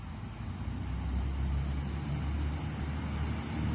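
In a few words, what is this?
diesel train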